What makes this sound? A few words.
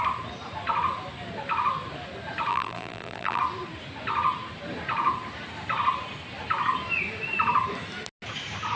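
animal call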